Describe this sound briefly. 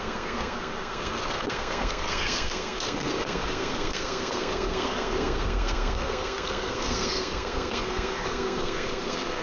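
Honeybees buzzing over an open hive as a steady, many-voiced hum, with scattered light clicks and knocks from wooden frames and a hive tool.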